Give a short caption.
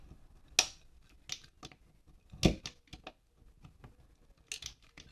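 Knife blade scraping and carving shavings off a wax pillar candle in irregular strokes, with a few sharp clicks among them.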